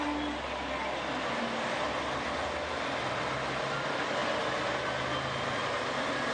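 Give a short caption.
KiHa 40-series diesel railcar pulling out of the platform.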